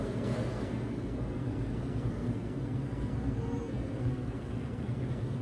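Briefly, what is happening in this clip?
Tower crane machinery running with a steady low hum and rumble as the jib slews.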